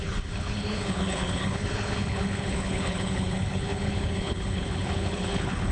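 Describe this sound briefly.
DJI Phantom quadcopter's electric motors and propellers spinning up at takeoff.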